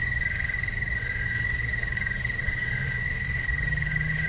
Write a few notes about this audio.
Scarlet Focusrite 2i2, Aston Origin, Shure SM81-LC mics, Night garden on Black Rd. (unspecified location for privacy reasons), insects, rare birds, a creek which flows alongside the road near the water well.